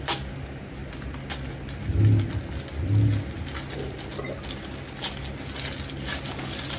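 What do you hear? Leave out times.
Plastic poly mailer bag being pulled open.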